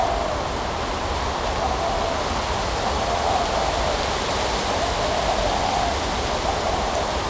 Lieyu Township, Kinmen County - In the woods
In the woods, the wind, Birds singing
Zoom H2n MS +XY